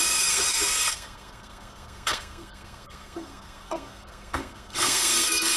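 Ridgid cordless drill/driver backing screws out of a welder's sheet-metal case: a steady high whine for about a second, then a pause with a few light clicks, then a second run starting about five seconds in.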